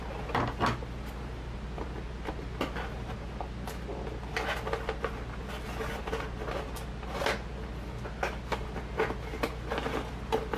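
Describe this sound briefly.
Toy packaging being unpacked by hand: irregular clicks, taps and rustles.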